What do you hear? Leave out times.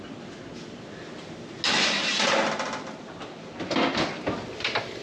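Kitchen handling noise.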